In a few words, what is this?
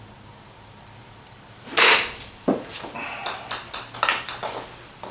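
golf club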